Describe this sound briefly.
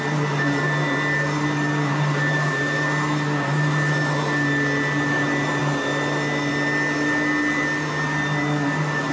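Sanitaire upright vacuum cleaner running on carpet: a steady motor drone with a high whine over a rush of air, its pitch shifting slightly now and then as it is pushed back and forth.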